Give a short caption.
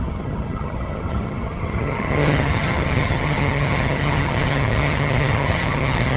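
Shinkansen Nozomi bullet train passing through a station at top speed without stopping.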